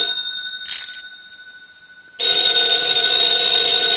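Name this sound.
telephone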